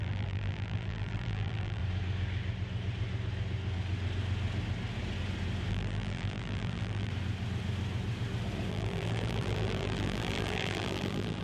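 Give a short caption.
KiwiRail DX-class diesel-electric locomotives hauling a heavy freight train, their engines working hard in a high notch with a deep, steady rumble that grows louder as they approach.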